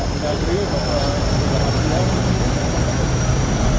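Aircraft engine noise growing steadily louder: a deep rumble with a high, steady whine that slowly rises in pitch.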